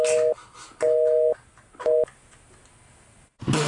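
Telephone busy tone heard on the call: a steady two-note beep sounding three times, about half a second on and half a second off, the third cut short. This is the sign that the other side has hung up. A loud burst of noise starts near the end.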